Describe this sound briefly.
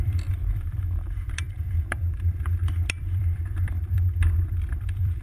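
Wind and road rumble on a seat-post-mounted camera as a road bike rides along a paved path: a loud, steady low rumble.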